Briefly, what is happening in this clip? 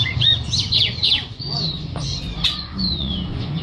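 A caged charlatán songbird singing: a long, varied run of quick chirps, whistles and squawky notes with short rising and falling slides, barely pausing. A steady low background rumble runs underneath.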